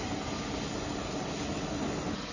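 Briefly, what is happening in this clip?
Steady aircraft turbine noise with a constant high whine from a KC-130J Hercules, its tone and balance changing abruptly several times.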